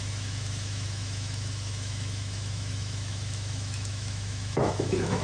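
Rice and garlic frying in a nonstick pan, a steady sizzle. About four and a half seconds in, a sharp knock starts a run of quick clicks and taps against the pan.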